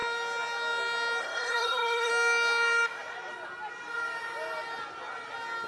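A horn sounds one long steady blast of about three seconds and cuts off suddenly, over the chatter and shouting of a street crowd. Fainter horn tones come back near the end.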